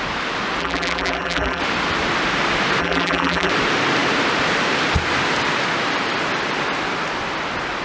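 A steady rushing noise that swells and eases off, with one sharp thump about four and a half seconds in as a log is dropped onto the forest floor.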